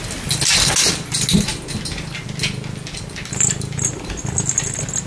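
Cat swatting at a feather-and-string wand toy: quiet soft rustles and scrapes of the toy, loudest about a second in, then faint scattered ticks and a faint high tinkling in the last two seconds.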